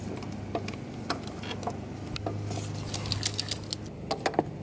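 Metal ratchet strap buckle on a boat trailer clicking and clattering as it is worked open and the strap is released, with a quick run of about four clicks near the end.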